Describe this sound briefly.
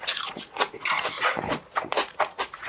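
Close-miked chewing of a mouthful of crunchy vegetables and rice, with many small wet crunches and mouth clicks.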